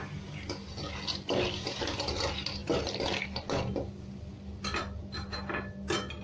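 Metal spatula stirring and scraping clams around a metal pan: irregular clinks and scrapes of shells and metal against the pan.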